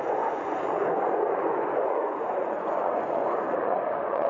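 Twin-engine jet noise from a MiG-29M OVT thrust-vectoring fighter flying a display manoeuvre: a loud, steady rush of engine noise without breaks.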